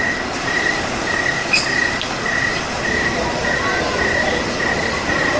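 Crickets chirping in an even, steady pulse of about three chirps a second over a steady outdoor background hum, with one brief higher chirp a little over a second in.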